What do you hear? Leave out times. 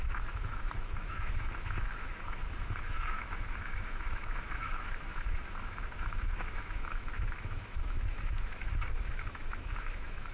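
Mountain bike rolling fast down a rough dirt singletrack, heard from the bike itself: a continuous rumble and rattle over the bumps, with irregular knocks.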